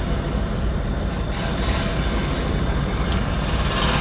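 Steady low rumble of machinery from a nearby construction site, unbroken and even in level.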